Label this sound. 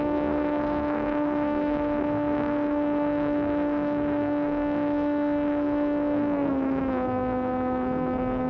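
RC plane motor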